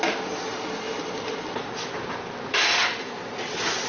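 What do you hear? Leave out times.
Kitchenware handling: a ceramic frying pan and utensils clinking and knocking on an electric stove top, a few separate sharp knocks.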